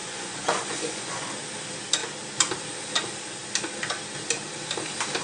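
Wire whisk stirring sunchokes through a thick cream sauce in a stainless steel pot, its wires clicking against the pot's side about ten times at irregular intervals.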